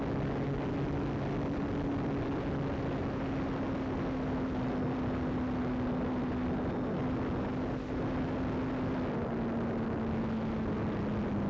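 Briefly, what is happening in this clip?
RC biplane's motor and propeller heard from a camera mounted on the plane.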